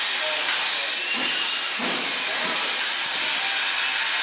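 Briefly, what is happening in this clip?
Small steam tank locomotive hissing steadily as it moves slowly alongside the platform, hauling its coaches.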